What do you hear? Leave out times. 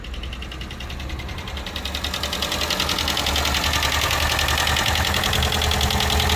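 2011 Chevy Cruze LTZ's 1.4-litre turbocharged four-cylinder engine idling with a rapid, even ticking from the top of the engine.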